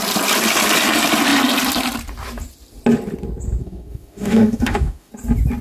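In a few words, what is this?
water pouring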